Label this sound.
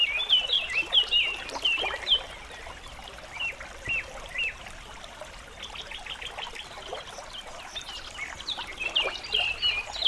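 songbird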